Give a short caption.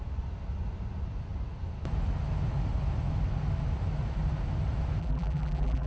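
Steady in-flight rumble of MV-22 Osprey proprotors and turboshaft engines mixed with rushing wind, heard from aboard.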